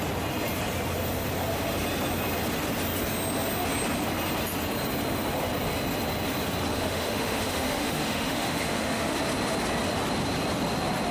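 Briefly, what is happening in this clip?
Diesel locomotive air horn sounding as a GE Dash 9-40CW approaches: a few short sounds.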